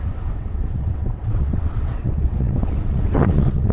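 Strong wind buffeting the microphone in blowing snow: a steady low rumble, with a stronger gust a little over three seconds in.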